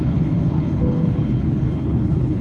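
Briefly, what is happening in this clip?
Steady cabin noise of a Boeing 777-300 in flight, heard from a window seat beside the wing: an even, deep noise from the airflow and the Rolls-Royce Trent 800 engine, with faint steady whines above it.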